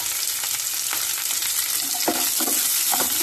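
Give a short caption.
Chopped onions and green chillies sizzling in hot oil in a nonstick pan.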